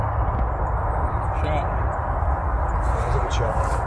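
Steady low rumble of wind on the microphone on an open golf course, with no distinct event standing out.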